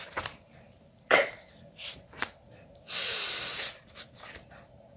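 A woman saying bare phonics sounds without a vowel: a short breathy "p" puff about a second in, then a drawn-out "fff" hiss lasting most of a second past the middle. Small clicks of flashcards being handled come in between.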